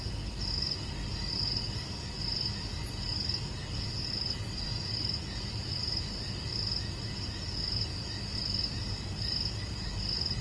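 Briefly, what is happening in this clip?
Crickets chirping at night in a steady, even pulsing rhythm, faint, over a low steady hum.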